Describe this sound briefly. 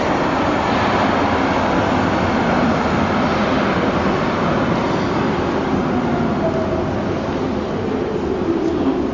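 DUEWAG U2 Stadtbahn train pulling out of an underground station hall, its motor whine rising as it gathers speed and fading.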